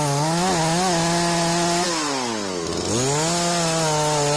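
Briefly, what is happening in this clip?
Dolmar 7900 two-stroke chainsaw with an 18-inch bar and square-ground chain, making the back cut through the trunk of a big, very hard old beech. It runs at full throttle under load, with the revs dipping and dropping back several times between passes.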